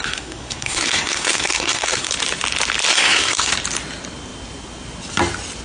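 Clear plastic packaging bag crinkling and crackling as it is opened and a camera neck strap is pulled out of it, for about four seconds. A single sharp click comes near the end.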